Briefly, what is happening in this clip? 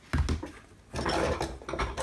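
Plastic handling clicks and knocks from a TV's IR receiver/control-button module and its housing being handled against the set's metal back panel.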